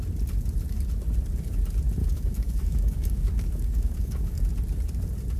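Wood fire burning in a fireplace: logs crackling and popping in sharp, irregular snaps over a steady low rumble.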